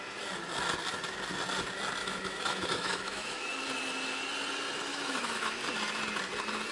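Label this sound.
blender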